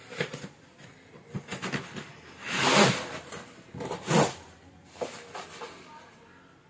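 Cardboard box sliding off a hard plastic tool carry case, with rustling and scraping and a few light knocks. The two loudest scrapes come about three and about four and a half seconds in.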